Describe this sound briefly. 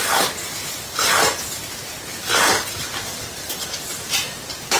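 Edges of a piece of cardstock being scraped with a handheld paper-distressing tool, a handful of separate faint scraping strokes.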